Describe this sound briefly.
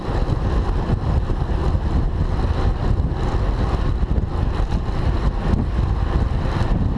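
Steady wind rushing over the microphone of a handlebar-mounted camera on a moving road bike, with street traffic of cars and motorbikes underneath.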